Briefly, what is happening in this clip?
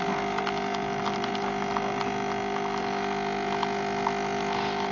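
Coffee machine running with a steady mechanical hum and buzz made of several held tones.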